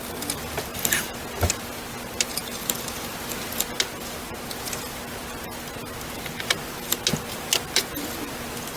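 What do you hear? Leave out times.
Mostly quiet, with scattered small clicks and taps from hand work on a balsa model fuselage at a workbench: tools, a glue bottle and balsa strips being picked up and set down. A faint steady hum lies underneath.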